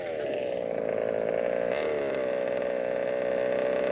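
Small two-stroke gas engine of a Rovan 1/5-scale RC truck coming off the throttle and settling into a steady idle, with one short blip of the throttle about two seconds in.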